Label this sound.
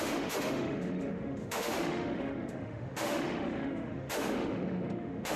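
gunshot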